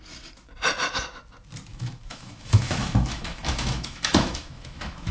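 A woman breathing heavily in a few audible breaths, with soft thumps about two and a half and four seconds in.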